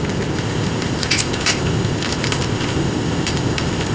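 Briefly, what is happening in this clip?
Light clicks and taps of hands fitting a rubber intake boot and plastic intake parts on a chainsaw, over a steady low hum.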